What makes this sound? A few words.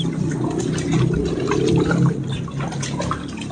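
water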